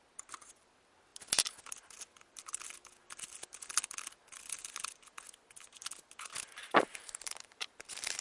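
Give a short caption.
Small plastic spoon scraping and tapping against a plastic tray's compartments while stirring gummy mix: light, irregular scratching and clicking, with a few sharper taps.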